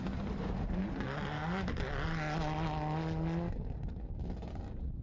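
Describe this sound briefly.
Rally cars at full throttle on a gravel stage, one after another: engines revving hard, pitch climbing and dropping with each gear change, as they pass.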